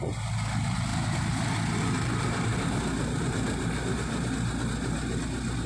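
Engine running with a steady low hum and road noise, heard from on board a moving vehicle.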